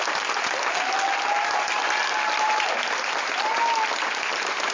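Audience applauding steadily, with a few long calls rising above the clapping.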